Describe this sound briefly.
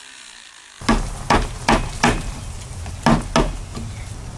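Angle grinder disc spinning with a faint whine that slides lower as it winds down.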